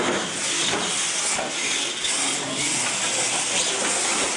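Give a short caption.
Two radio-controlled monster trucks racing side by side on a concrete floor, their motors and tyres making a loud, steady noise that starts abruptly at the launch.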